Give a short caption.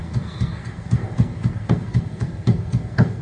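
Wooden pestle pounding in a mortar, crushing herbs into a paste.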